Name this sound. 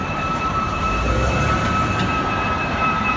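siren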